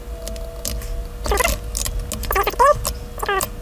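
Computer keyboard typing in scattered key clicks over a faint steady hum, with a few short pitched calls that rise and fall, the loudest about three seconds in.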